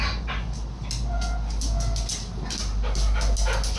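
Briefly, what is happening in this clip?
A dog whining in several short, high whimpers, over a run of clicks and knocks.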